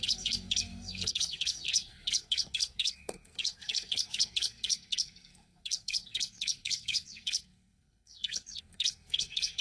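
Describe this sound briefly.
Bar-winged prinia (ciblek) singing.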